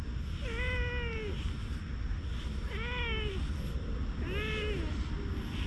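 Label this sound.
cat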